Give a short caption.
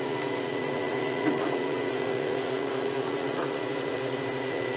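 FlashForge Creator 3D printer running a print: a steady machine whine and fan hum.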